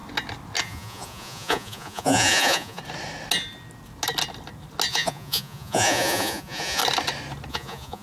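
Sharp clicks and clinks of hand tools and parts being worked on a petrol strimmer's engine, irregular and scattered, with three short hissing rushes in between.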